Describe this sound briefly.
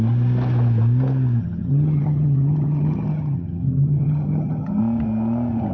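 Jeep Grand Cherokee engine revving hard under load up a steep dirt climb, its pitch dipping and rising several times with the throttle. The wheels spin in the loose dirt and spray it.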